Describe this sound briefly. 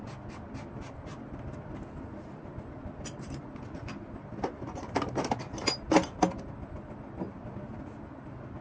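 Hand work on the bottom of a leather boot on its last: light scratching and a long run of small even clicks.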